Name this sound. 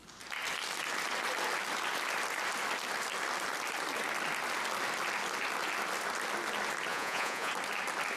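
applause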